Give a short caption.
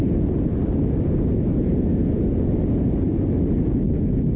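Wind rushing over the microphone of a moving motorcycle: a steady, loud, low rumble.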